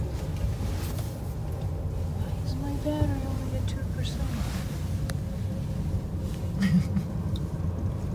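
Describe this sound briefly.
Steady low rumble of a gondola cabin travelling down its cable line, heard from inside the cabin.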